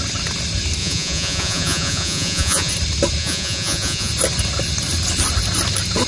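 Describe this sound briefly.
Folding knife slicing a tomato and a sausage into rounds on a wooden cutting board: a series of sharp taps as the blade meets the board.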